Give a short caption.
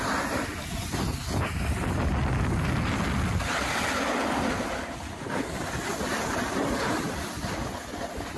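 Wind rushing over the microphone while sliding down a groomed ski slope.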